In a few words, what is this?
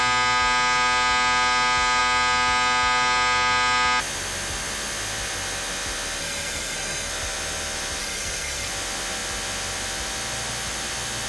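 engine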